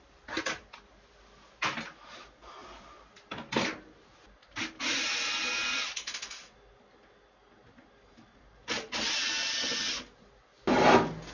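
An electric screwdriver runs in two bursts of about a second and a half each, backing out the rear-panel screws of a Blu-ray player's metal case. A few knocks of handling come between them, and a loud scraping clatter near the end as the metal top cover is slid off.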